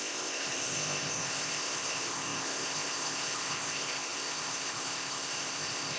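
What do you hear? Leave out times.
A click.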